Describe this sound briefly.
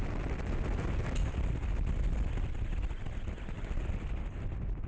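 Strong wind buffeting the camera's microphone, a loud, continuous low rumble that overloads the recording.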